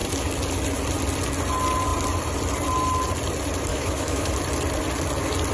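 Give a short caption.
Diesel engine of heavy equipment running steadily at a constant speed.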